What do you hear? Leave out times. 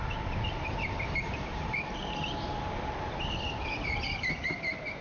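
Go-kart at racing speed on a polished concrete floor: the motor's whine climbs and falls as the kart brakes and accelerates through the corners, with tyres squealing in bursts as it slides through the turns over a steady low rumble.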